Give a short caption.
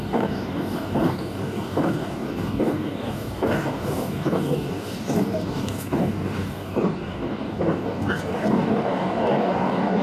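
Inside the passenger cabin of a Shirasagi limited express electric train running along: a steady rumble and hum, with frequent short clicks from the wheels over the rails.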